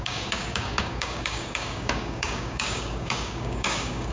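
Steel bench scraper chopping soft white food into cubes, striking the hard board beneath with about a dozen sharp knocks. The knocks come about four a second at first and slow near the end.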